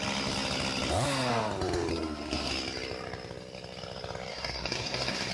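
Petrol chainsaw's two-stroke engine running at idle, with one short rev of the throttle about a second in.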